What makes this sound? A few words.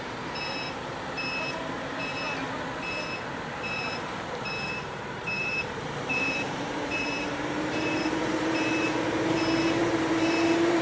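backup alarm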